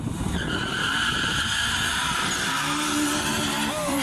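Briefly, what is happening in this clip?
Two drag cars, a Honda Civic and an Opel, launching off the line.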